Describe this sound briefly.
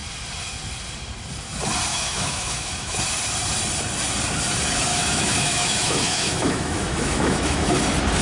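VL10 eight-axle DC electric freight locomotive approaching with its noise growing steadily louder.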